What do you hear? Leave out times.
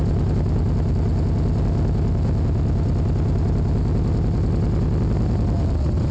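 Motorcycle engine running under way, heard loud from a camera mounted on the bike, its note shifting a couple of times as the speed changes.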